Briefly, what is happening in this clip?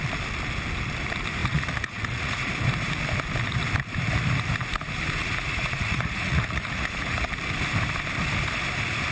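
Skeleton sled sliding at speed down an ice track, heard from onboard: the steel runners on the ice and the rushing air make a steady, loud rumble and hiss, with wind buffeting the microphone.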